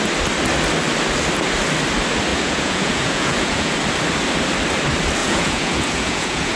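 Steady rushing of a mountain creek, an even hiss without break, with a few faint footfalls on the trail.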